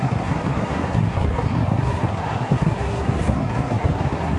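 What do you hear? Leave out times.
A passenger train running at speed, heard from an open carriage window: a steady, loud rumble of the wheels on the track with the rush of the air.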